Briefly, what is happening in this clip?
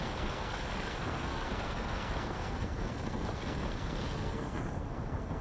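Steady wind rushing on the microphone over the road and tyre noise of a car driving down a winding mountain grade, heard from inside the moving car.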